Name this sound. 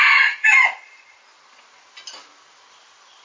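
rooster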